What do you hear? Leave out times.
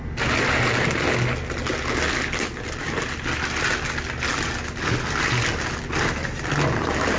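Plastic bags crinkling and rustling as they are handled.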